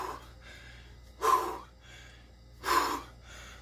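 A man's hard, sharp breaths during dumbbell curls, three of them about a second and a half apart, one with each rep.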